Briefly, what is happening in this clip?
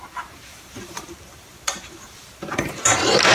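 Long wooden yardstick being handled on a table: a few light clicks.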